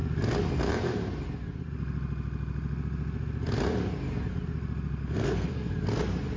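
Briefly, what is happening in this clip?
Honda Rebel 1100 DCT's parallel-twin engine running through a Two Brothers aftermarket exhaust with its silencer insert fitted.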